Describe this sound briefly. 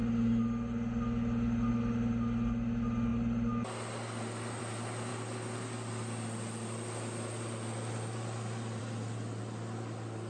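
Engine of a giant balloon-tyred off-road vehicle running at a steady speed with a low, even drone.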